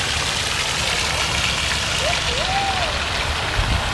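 Pond aeration fountain spraying water that splashes back onto the pond surface, a steady even hiss of falling water.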